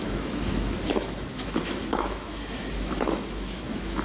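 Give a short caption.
Tennis rally on clay.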